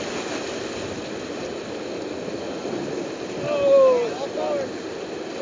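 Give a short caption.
Whitewater rapids rushing and churning steadily around a raft.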